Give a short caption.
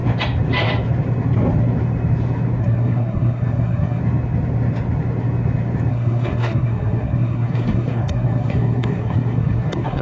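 Steady low drone of a cargo ship's engine while it is under way.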